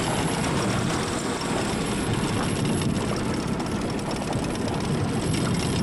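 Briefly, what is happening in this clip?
Boat engine running, with wind and water noise loud on the microphone.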